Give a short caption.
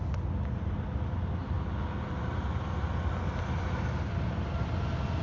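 Kenworth T880 dump truck's diesel engine running as the truck drives up and passes close by.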